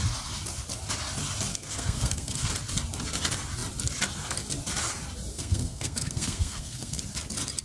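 A dry, gritty grey lump crushed and crumbled in bare hands: a continuous irregular crackle and sandy hiss of grains breaking and pouring down, over a low rumble of handling.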